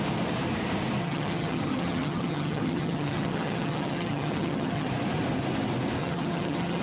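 Steady, loud rushing noise with a low hum underneath, from a smelter ladle pouring molten material into a pit amid plant machinery.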